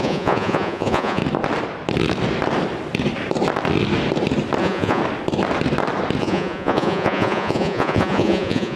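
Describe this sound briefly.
Fireworks display: fanned volleys of comets and aerial bursts going off in a continuous, rapid barrage of bangs and pops.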